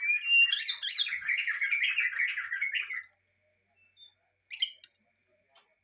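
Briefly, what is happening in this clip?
Brown-chested jungle flycatcher singing in short, varied phrases of fluting whistles, many sliding downward in pitch, separated by pauses and single chips.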